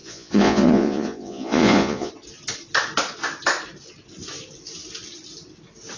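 Kitchen clatter from utensils and dishes being handled: two heavy knocks about a half and one and a half seconds in, then a quick run of about five light clinks.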